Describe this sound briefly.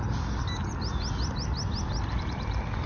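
Birds chirping over a steady low outdoor rumble.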